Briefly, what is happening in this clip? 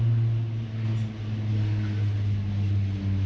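Aerial cable car's ropes and station machinery running with a loud, steady low hum that steps down in pitch a few times.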